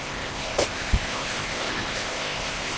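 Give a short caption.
Egg frying in a wok with salt, giving a steady sizzle.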